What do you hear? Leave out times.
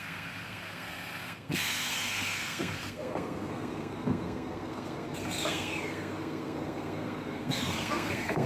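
Automatic multi-roll toilet paper packaging machine running with a steady mechanical hum.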